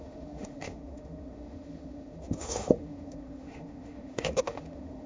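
Two short bursts of light knocking and clatter, about two and a half seconds in and again near four and a half seconds, over a steady low hum.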